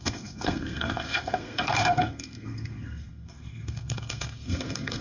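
Paper rustling and crinkling as a folded paper wrapper is worked open by hand, with scattered small taps and clicks and a louder rustle about two seconds in.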